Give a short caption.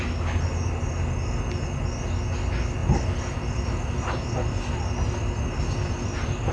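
Crickets chirping steadily, with scattered sharp clicks and scrapes from a pit bull gnawing and pawing a rubber basketball on concrete.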